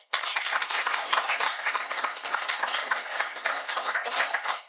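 Audience applauding: a few scattered claps, then steady applause for about five seconds that stops just before the end.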